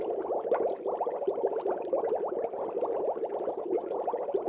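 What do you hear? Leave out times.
Continuous aquarium water bubbling: a dense, fine crackle of bubbles that runs steadily without a break.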